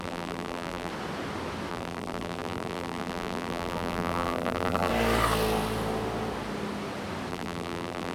瀑布路, 烏來里, Wulai District - Sound of water and bird
Facing the waterfall, Traffic sound, Birds call
Zoom H2n MS+ XY
New Taipei City, Taiwan, 5 December 2016